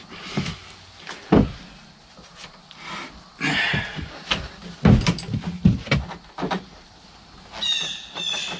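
Scattered knocks and clunks of hands and tools working on an ATV's front brakes, loudest about a second in and about four and a half seconds in. Near the end comes a run of short, evenly spaced high chirps.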